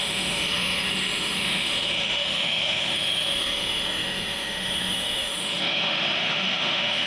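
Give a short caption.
Grinder with a thin 1/16-inch cutoff disc running at speed and cutting into a steel coil spring, a steady motor whine with a harsh grinding hiss.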